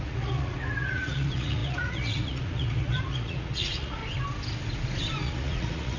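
Birds chirping and calling in short, scattered notes, over a steady low hum.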